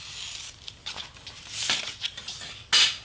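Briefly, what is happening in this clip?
Cardstock being cut with a craft knife and handled on a cutting mat: short scratching and paper rustles.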